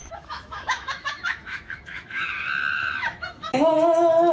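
A small dog howling, one long steady note that starts loud near the end, after a few scattered short sounds and a brief higher held call.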